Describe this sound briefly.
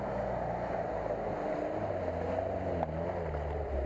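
Lada Niva 4x4 engine revving hard as it churns through deep mud and water, its pitch climbing and dropping again and again as the driver works the throttle, over a steady rush of mud and water spraying from the spinning tyres.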